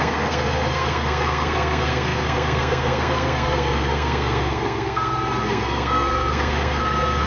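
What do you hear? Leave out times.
Heavy diesel earthmoving machinery running steadily at working load.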